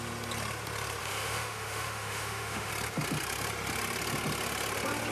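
Sonalika DI 745 III tractor's three-cylinder diesel engine running steadily, pulling a rotavator through flooded paddy mud, with a couple of short knocks about halfway through.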